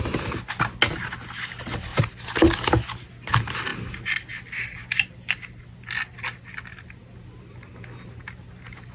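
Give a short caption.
Cardstock being handled, folded and pressed on a glass craft mat: scattered paper rustles and scrapes with a few light taps, over a faint steady electrical hum.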